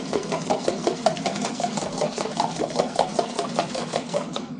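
Eggs being beaten briskly in a plastic cup: a fast, even clatter of the utensil against the cup, about seven strokes a second, stopping near the end.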